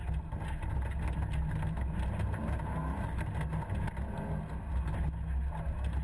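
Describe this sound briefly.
Competition safari 4x4's engine running hard and loud, a deep, steady drone.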